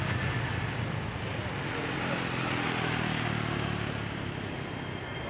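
Steady engine noise: a low hum with a broad rushing sound over it, easing slightly toward the end.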